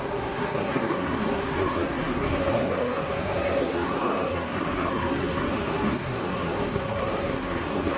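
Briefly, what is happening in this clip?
Morbidelli M100 CNC processing centre running: a steady mechanical hum and rush of air, with a mid-pitched tone that swells and fades several times.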